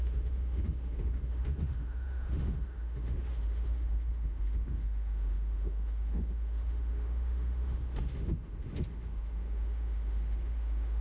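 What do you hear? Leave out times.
Off-road vehicle crawling a rough dirt trail, heard from inside the cab: a steady low engine rumble with scattered knocks and rattles from the bumps.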